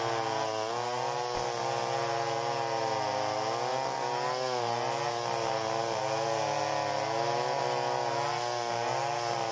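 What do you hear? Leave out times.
Chainsaws running at high throttle, freehand ripping lengthwise through a hardwood log; the engine pitch wavers up and down as the cut loads the saws.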